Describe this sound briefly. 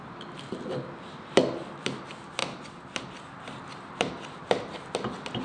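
Kitchen knife cutting through a baked cornbread crust.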